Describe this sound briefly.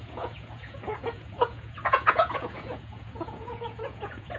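Flock of native chickens clucking softly while feeding.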